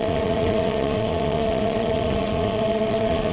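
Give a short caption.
Electric motor and propeller of a depron flying wing running steadily, heard from on board with wind rushing over the microphone.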